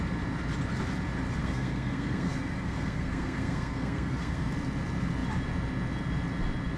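Steady low machine hum with a thin, faint high whine over it, unbroken throughout.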